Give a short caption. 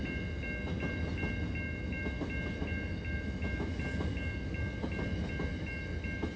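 Freight train of hopper wagons rolling past at speed with a steady low rumble and wheels clacking over the rail joints. Over it the level crossing's warning bell rings continuously in a fast, even pulse.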